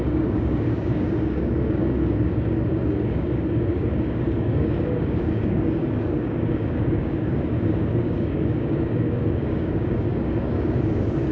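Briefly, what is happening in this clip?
Steady road and engine noise of a car travelling at highway speed, heard from inside the car, with tyre hiss and a low hum.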